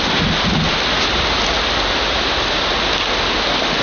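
Steady, even hiss of wet snow falling through the forest, sounding like light rain.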